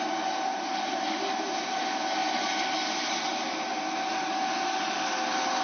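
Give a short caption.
Air ambulance helicopter running on the ground with its rotors turning: a steady turbine whine over the rotor noise.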